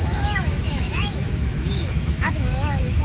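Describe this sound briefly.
Loud, steady low rumble of a jet airliner's cabin during the landing approach. A young child's high voice chirps and chatters in short bits a few times over it.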